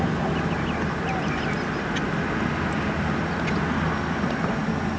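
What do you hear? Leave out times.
Street ambience: a steady low rumble of traffic.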